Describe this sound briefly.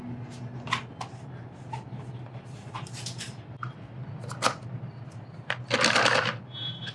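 Cardboard packaging being handled: scattered clicks and scratches as the seal on a small watch box is cut.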